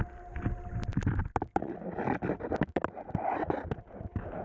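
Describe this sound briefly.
River current heard from an underwater camera.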